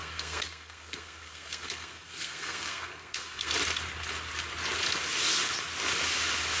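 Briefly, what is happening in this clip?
Tent rainfly fabric rustling and crinkling as it is dragged and pulled off a Snow Peak Amenity Dome L, with scattered sharp clicks and crackles.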